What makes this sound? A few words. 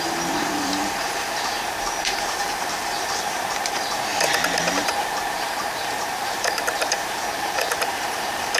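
marker on paper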